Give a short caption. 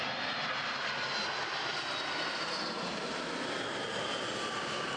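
Boeing 757-200 airliner's twin Pratt & Whitney PW2037 turbofans on landing approach.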